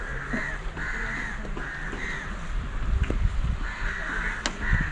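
Crows cawing again and again, a string of short harsh calls, over a steady low rumble, with a single sharp click near the end.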